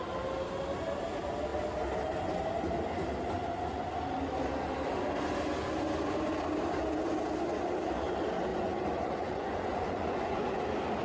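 Keihan 9000-series electric train pulling away from the platform: its motor whine rises in pitch as it accelerates, over a steady rumble and wheels clacking on the rails.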